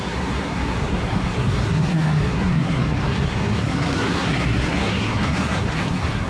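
City road traffic: cars and buses driving past, a steady rumble of tyres and engines, with an engine hum growing louder about one and a half seconds in and fading near the end.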